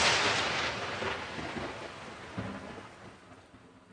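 A sudden loud boom that dies away in a long rumble over about four seconds, with a smaller knock about two and a half seconds in.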